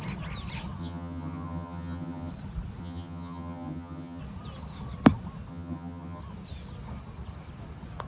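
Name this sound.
birds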